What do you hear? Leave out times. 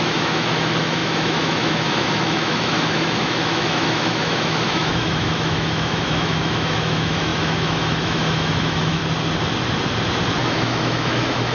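Dometic Brisk II rooftop RV air conditioner running with its cover off: the compressor hums steadily under the rush of the condenser fan. It is fitted with a Supco SPP6 hard start capacitor and running on generator power.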